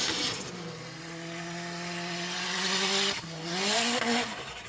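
Toyota 86 drift car's engine held at high revs as the car slides through snow, over a hiss of spinning tyres and spraying snow. About three and a half seconds in the revs dip and then climb again before fading away.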